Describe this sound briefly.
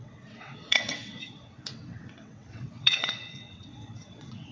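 Sharp metallic clinks and knocks, each with a short ring, as metal tools and brake-shoe parts are handled and knocked together.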